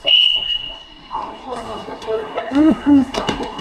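A whistle blown once, a single steady blast of just under a second, the signal to start a wrestling bout, followed by voices in a sports hall and a few sharp knocks.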